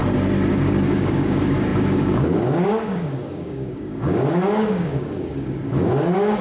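Kawasaki Zephyr χ's air-cooled 400 cc inline-four, breathing through a Mad Max black four-into-one collector exhaust, fires up and runs at a steady idle. From about two seconds in it is blipped three times, each rev rising and falling back in pitch.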